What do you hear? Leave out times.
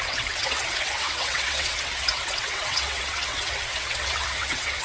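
Small stream of water trickling steadily down over rocks.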